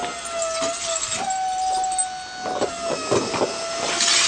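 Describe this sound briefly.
MultiOne articulated mini loader running with a steady whine that steps in pitch a few times as it tips a bucket of broken bricks into a truck bed. Rubble clatters and knocks throughout.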